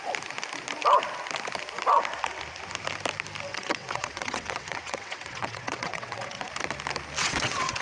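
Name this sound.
dog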